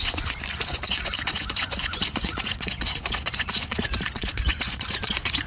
Soundscapes > Nature
Charlie the sheep morning ambience 03/17/2023
Charlie the sheep morning ambienceCharlie the sheep morning ambience
field-recordings, countryside, country, sheep, farmland, homested, farm, morning-ambience